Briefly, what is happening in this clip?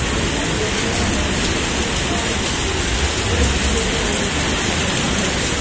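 Heavy rain pouring steadily, an even hiss.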